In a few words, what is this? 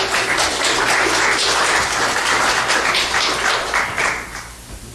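applause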